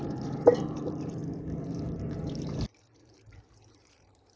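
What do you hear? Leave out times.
Water pouring and trickling from a plastic jug over raw chicken feet in a metal tray, with two sharp knocks along the way.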